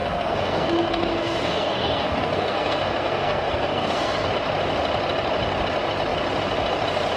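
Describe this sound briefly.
Radio-controlled scale model truck's sound module playing a steady diesel truck engine sound, with a few brief tones over it.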